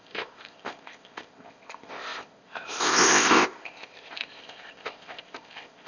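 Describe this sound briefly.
Close-miked eating of instant noodles.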